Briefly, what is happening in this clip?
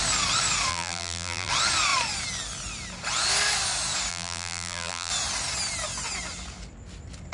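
Corded rotary tool spinning a small steel wire brush against the aluminium cylinder of a Yamaha Sniper 135 engine, scrubbing carbon and gasket residue off its top face. The motor's pitch rises and falls over and over as the brush is worked.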